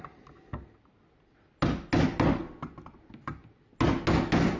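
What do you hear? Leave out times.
Irregular clusters of knocks, clicks and scrapes from a vacuum cleaner motor being taken apart by hand: a screwdriver working at the carbon-brush holder and the metal motor housing being gripped and turned, with short pauses between the clusters.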